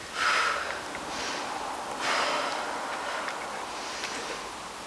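A woman breathing hard under exercise effort: several heavy breaths in and out, about one to two seconds apart.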